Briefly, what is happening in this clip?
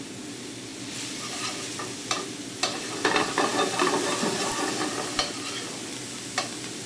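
Arugula and diced tomatoes sizzling as they wilt in a stainless steel skillet, with metal tongs clicking and scraping against the pan as the greens are tossed.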